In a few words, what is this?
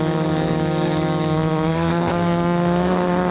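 drone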